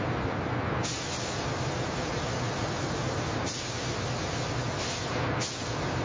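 Paint spray guns on robotic arms hissing steadily, with several short, sharper bursts of spray.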